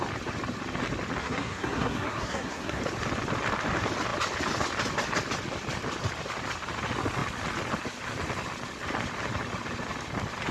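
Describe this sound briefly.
Moving express train heard from aboard: a steady rumble of the coaches' wheels running on the rails, mixed with wind noise.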